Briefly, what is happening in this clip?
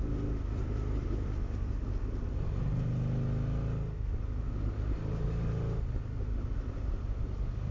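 Husqvarna Nuda 900's parallel-twin engine heard from the rider's seat, its note rising and falling as the bike is accelerated and slowed through a run of bends, with several short breaks in the note.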